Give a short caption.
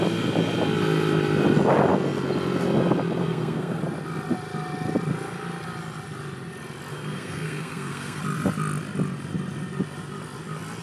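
A small 50cc pit bike engine running and being revved, its pitch rising and falling as the throttle is worked through the wheelies.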